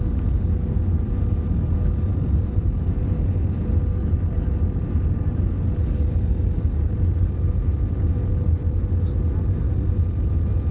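Steady low rumble of a jet airliner's engines and rushing air heard inside the cabin on final approach with flaps extended, with a faint steady hum running through it.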